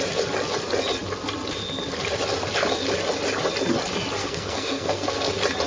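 Wooden spoon stirring a thick, oily tomato stew in an aluminium pot: continuous wet sloshing and squelching, with small knocks of the spoon against the pot.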